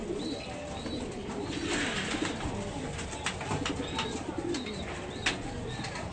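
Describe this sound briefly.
Several racing pigeons cooing in a loft, their low calls overlapping.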